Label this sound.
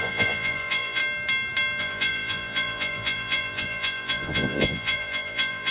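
crossing bell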